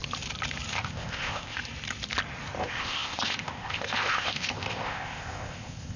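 Wet sand-cement chunks crumbled by hand in a basin of water, then the gritty slurry swished and rubbed around: crackly gritty crumbling with water sloshing, busiest in the middle and settling toward the end.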